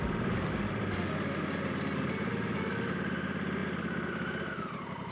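Honda CRF1100L Africa Twin's parallel-twin engine running at low road speed, with a steady thin whine that drops slightly in pitch about four and a half seconds in as the bike slows. A short rush of hiss comes near the end.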